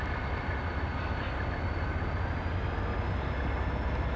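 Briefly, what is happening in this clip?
Reading & Northern diesel locomotives moving slowly with a train of covered hoppers: a steady low engine rumble with wheel noise, and a thin steady high whine over it.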